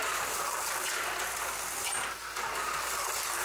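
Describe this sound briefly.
HO-scale Aurora slot car running around a tiny oval track under power: its small electric motor whirring and the car rattling in the slot.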